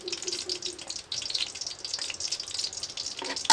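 Coconut oil heating in an aluminium kadai on a gas burner, crackling with a dense patter of fine pops. Near the end, a single metallic clank that rings briefly.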